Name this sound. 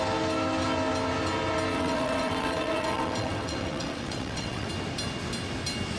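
freight train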